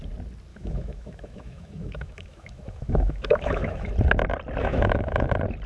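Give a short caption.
Sea water sloshing and churning around a capsized kayak, heard muffled through a partly submerged camera housing.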